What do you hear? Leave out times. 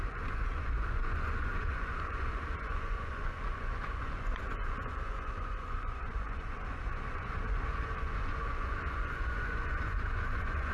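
Riding noise on a Honda Silverwing 600 maxi-scooter: wind rumbling on the bike-mounted microphone over the hum of its parallel-twin engine.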